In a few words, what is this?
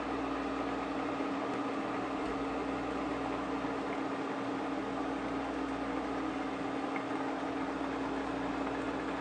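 cooktop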